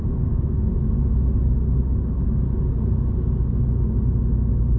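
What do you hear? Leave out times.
Cabin sound of a 2022 Mini Cooper S (F56) being driven, its 2.0-litre turbocharged four-cylinder running under steady cruise with a low tyre and road rumble.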